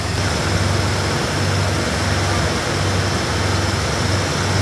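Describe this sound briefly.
Steady rain and city street traffic noise, a constant hiss over a low, pulsing engine rumble.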